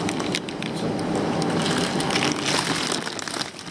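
Plastic bags and packing in a fish shipping box being handled, with a run of crinkling and crackling over a steady low hum.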